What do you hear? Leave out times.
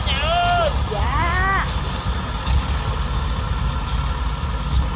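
Kubota rice combine harvester's diesel engine running with a steady low rumble.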